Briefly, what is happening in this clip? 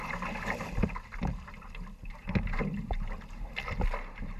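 Sea water rushing and splashing around a one-person outrigger canoe paddled through choppy ocean, with paddle strokes and a steady wind rumble on an action camera mounted on the hull.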